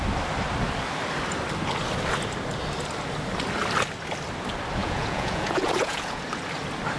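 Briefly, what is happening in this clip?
Wind buffeting the microphone over a steady rush of flowing river water.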